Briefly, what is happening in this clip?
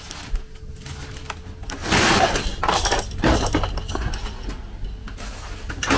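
Black plastic bin bags rustling and hard plastic children's toys knocking as they are lifted out and set down, in several separate bursts with short pauses between.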